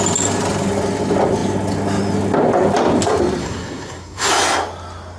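Benchtop drill press running with a steady hum while its bit drills out a 6 mm hole in a wooden knife-handle scale. About two and a half seconds in come several sharp knocks as the piece is handled, and a short hiss follows near the end while the motor keeps humming more faintly.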